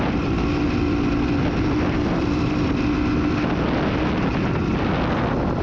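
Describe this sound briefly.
Off-road motorcycle engine running under throttle while being ridden, with wind noise on the microphone. The engine note holds steady for stretches and shifts in pitch a few times.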